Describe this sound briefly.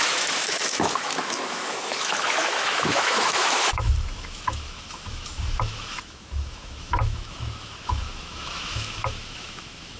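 Small waves washing on a sandy shore and water sloshing around a fishing kayak in shallow water. In a quieter middle stretch, wind buffets the microphone with a low rumble and a few sharp clicks are heard.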